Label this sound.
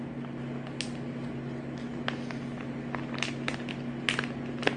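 foil pouch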